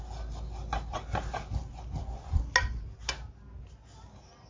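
Wooden rolling pin rolling out dough on a round metal rolling board: a low rumble of the pin rolling back and forth, with several sharp clicks and knocks as it strikes the board.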